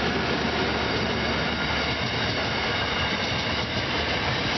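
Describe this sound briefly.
Diesel-hauled freight train passing at close range.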